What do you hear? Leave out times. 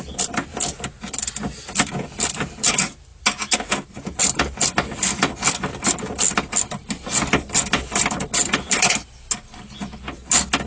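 Socket ratchet wrench clicking rapidly as it is worked back and forth on a shock absorber's top-mount nut.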